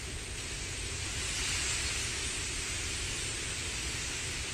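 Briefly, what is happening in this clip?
Rushing whoosh of thousands of wingbeats from a murmurating flock of starlings passing overhead, swelling and fading in slow surges as the flock wheels closer and away.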